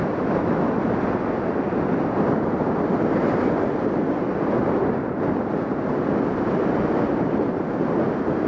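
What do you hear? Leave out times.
Airflow rushing over the camera microphone during a fast speedwing flight: a steady, even rush of wind noise.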